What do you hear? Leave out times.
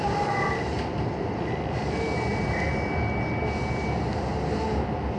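Running noise of a JR West 221 series electric train heard from inside the carriage: a steady rumble of wheels on rail at reduced speed. Short, thin wheel squeals come and go on the curves.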